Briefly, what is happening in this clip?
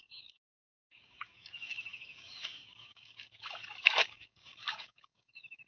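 Rustling and crackling of weeds being trodden and parted by hand.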